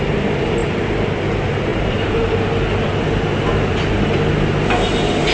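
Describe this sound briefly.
Steady low drone of a car ferry's engines inside the ship.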